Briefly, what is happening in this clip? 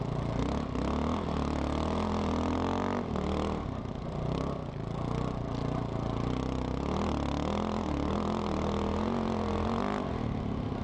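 Sport quad engine revving up and down as the rider accelerates and shifts along a sand motocross track, heard close up from a helmet-mounted camera.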